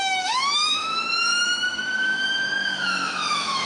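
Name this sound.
police siren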